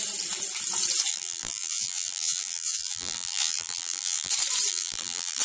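Finely chopped garlic sizzling in hot oil in a kadai, with scattered sharp pops and spits. The sizzle grows louder about two and a half seconds in.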